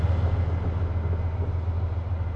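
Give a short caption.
Diesel train running past.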